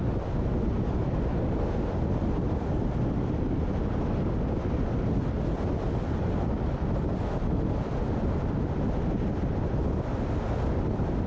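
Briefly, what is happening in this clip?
Wind buffeting the microphone while travelling along a road: a steady, dense low rumble with no breaks.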